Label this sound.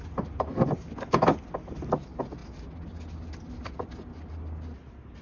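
spray can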